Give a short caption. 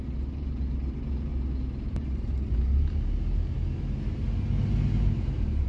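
Onboard sound of a Scania N270 single-deck bus driving.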